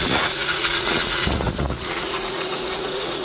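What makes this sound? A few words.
moped engine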